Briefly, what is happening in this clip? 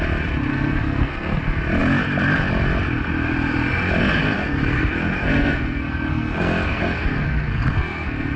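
Honda dirt bike engine running on a rough dirt trail, revving up and easing off again and again, with knocks and clatter from the bike over the bumps.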